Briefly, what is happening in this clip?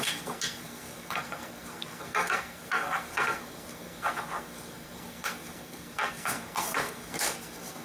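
Cardboard packaging being handled and pulled at by hand while a toy's transmitter is worked free of its insert: irregular rustles, scrapes and clicks.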